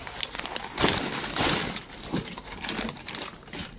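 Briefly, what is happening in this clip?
Thin white plastic carrier bag crinkling and rustling in irregular bursts as a cat pushes into it and a hand rummages among the medicine boxes inside.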